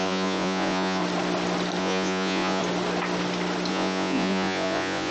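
Aquarium filter running: a steady low hum over a faint hiss, with a couple of faint ticks.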